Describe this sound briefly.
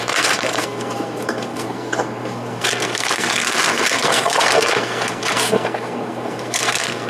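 Plastic bag crinkling in several bursts as fajita marinade is poured from a bowl over the steak inside it.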